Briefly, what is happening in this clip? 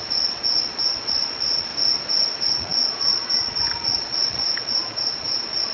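A cricket chirping.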